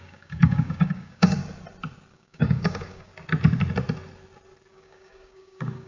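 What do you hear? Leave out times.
Computer keyboard typing: quick runs of keystrokes in short bursts with brief pauses between them.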